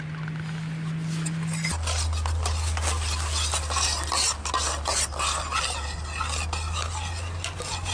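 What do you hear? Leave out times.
Metal spoon stirring coffee in a stainless steel camping mug.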